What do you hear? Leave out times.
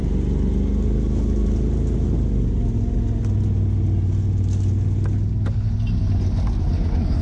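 Polaris RZR Turbo S side-by-side's engine running under way on a trail. Its pitch rises and falls over and over as the throttle is worked.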